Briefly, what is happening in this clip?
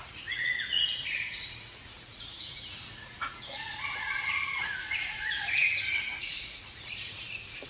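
Many small aviary birds of several kinds chirping and calling, short twitters and whistled glides overlapping one another.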